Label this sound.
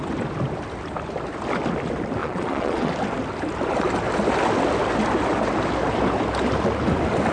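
sea waves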